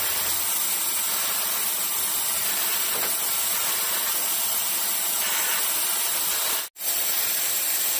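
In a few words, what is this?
band saw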